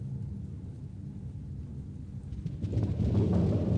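Low, thunder-like rumble laid over time-lapse footage as a soundtrack effect, swelling louder about two and a half seconds in.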